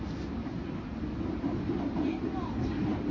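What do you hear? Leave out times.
Osaka Metro Midōsuji Line subway train running through a tunnel, heard from inside the car: a loud, steady rumble of wheels on rail.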